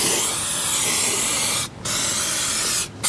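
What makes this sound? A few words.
spray can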